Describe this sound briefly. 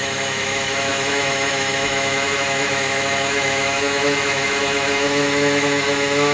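Small electric motors of a Faller model container-terminal gantry crane whining as it travels and hoists.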